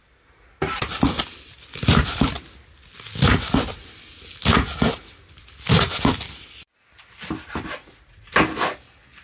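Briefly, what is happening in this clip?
Knife chopping fresh greens on a wooden cutting board.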